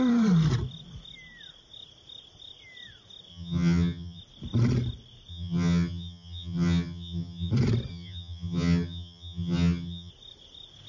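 Adult male lion roaring: one long, full roar that rises and holds, then a run of seven short grunts about one a second, fading out, the usual roaring bout of a lion. It is a contact call to his brother.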